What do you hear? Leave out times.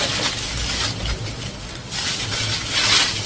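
Thin plastic bag crinkling and rustling as a hand rummages through the snacks inside it.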